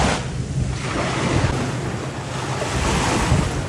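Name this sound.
waves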